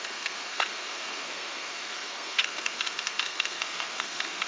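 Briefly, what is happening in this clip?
Small fire of thin sticks crackling.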